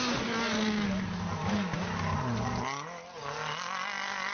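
Rally car going past at speed with its engine at high revs; the engine note falls as it goes by, and about three seconds in the sound suddenly drops away to a quieter, wavering engine note as the car carries on down the stage.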